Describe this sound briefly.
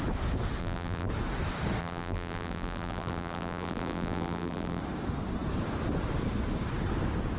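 Strong wind buffeting the microphone with a low rumble, over the steady wash of heavy surf breaking on the beach.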